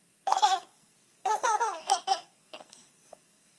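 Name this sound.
baby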